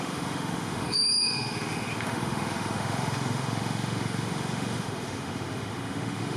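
Steady outdoor background rumble, with one short high-pitched chirp about a second in.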